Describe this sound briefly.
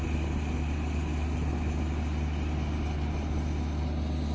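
Diesel generator set in a Bangladesh Railway power car running at a steady, constant speed with a deep, even drone and cooling-fan rush.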